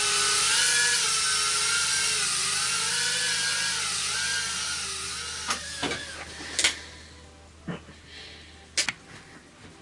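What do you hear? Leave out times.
Happymodel Mobula 6 micro whoop's brushless motors and ducted propellers whining in flight, the pitch wavering up and down with the throttle.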